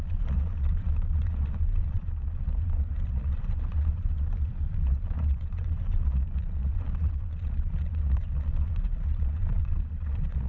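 An off-road vehicle driving slowly over a rocky trail, heard from inside the cabin: a steady low engine and tyre rumble with many short knocks and rattles from the rough ground.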